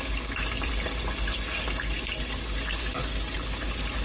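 Hot oil sizzling steadily around maandazi dough deep-frying in a pot, with faint scattered crackles and a single light knock about three seconds in.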